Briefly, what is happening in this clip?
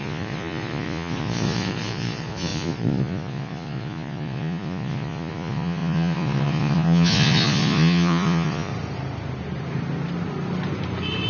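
Street traffic: motorcycle, tricycle and car engines running and passing close by.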